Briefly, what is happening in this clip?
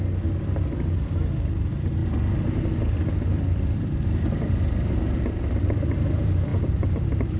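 ATV engine running steadily while riding a dirt trail, a continuous low drone whose pitch rises and falls a little with the throttle.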